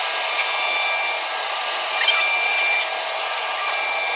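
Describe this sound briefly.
Vertical CNC panel machining centre cutting a wooden panel, with steady machine noise from its spindle and cutter in the wood.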